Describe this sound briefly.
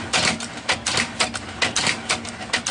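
IBM Selectric electric typewriter being run as a test: a few light clicks.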